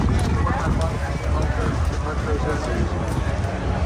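Indistinct voices chatting over a steady low rumble of outdoor background noise, with a few light clicks.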